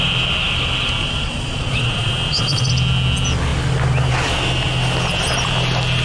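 A steady, high-pitched trilling chorus of small calling animals around a pond, with a low steady hum underneath. Two sharp clicks sound just after it begins, and a few short high chirps come about two and a half seconds in.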